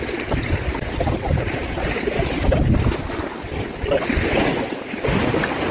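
Wind buffeting the microphone over the wash of the sea against the rocks, an uneven, gusting noise.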